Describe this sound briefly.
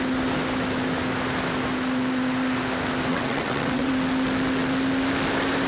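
A model airplane's motor and propeller, heard from a camera mounted on the plane.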